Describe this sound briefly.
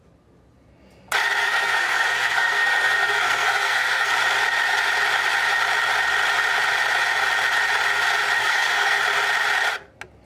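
Nuova Simonelli Grinta electric espresso grinder running as it grinds coffee into a portafilter, a steady motor-and-burr whir.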